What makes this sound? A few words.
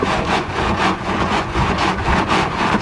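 sifting screen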